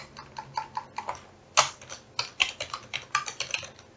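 Typing on a computer keyboard: a quick, irregular run of key clicks, with one louder keystroke a little under two seconds in and a faster flurry near the end.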